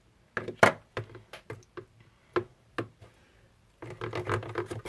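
A pen used as a stirrer tapping and scraping against a clear plastic tub while mixing glitter slime that is starting to set with borax activator: scattered sharp taps, then about four seconds in a quicker, denser run of scraping clicks.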